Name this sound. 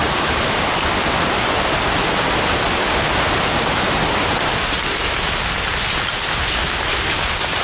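water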